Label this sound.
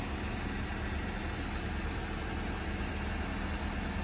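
truck engine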